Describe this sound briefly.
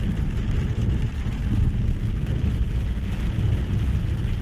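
Steady road and engine noise of a moving car heard from inside the cabin, with heavy rain hitting the roof and windscreen.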